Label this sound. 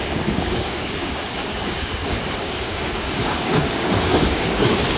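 sea waves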